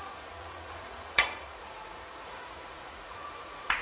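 Three-cushion billiards shot: one sharp click of the cue tip striking the cue ball about one and a half seconds in. Near the end come two quick clicks of the carom balls colliding. A low steady hum of the hall runs underneath.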